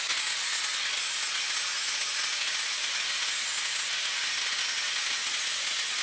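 Angle grinder with a thin cutting disc grinding into leaf-spring steel, cutting a notch in a knife blank: a steady, unbroken grinding noise with no pauses.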